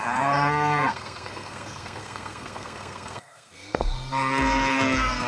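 A cow mooing twice: a short moo near the start and a longer one about four seconds in.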